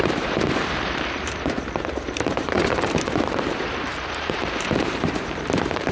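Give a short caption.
Fireworks display.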